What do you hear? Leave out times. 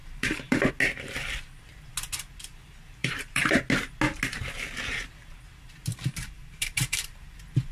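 Aluminium foil crinkling and rustling in irregular bursts as hands shift raw marinated chicken drumsticks around on a foil-lined baking tray, with quieter pauses between handlings.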